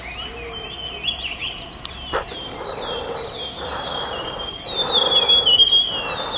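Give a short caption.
Several wild birds singing and calling at once in forest, with many thin high notes and short downslurred songs overlapping throughout.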